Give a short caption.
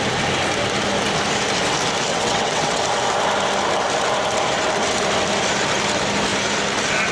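HO scale model passenger train, pulled by F7 diesel locomotives, rolling past close by: a steady running noise of small wheels on the rails and the locomotive motor, with a faint steady hum.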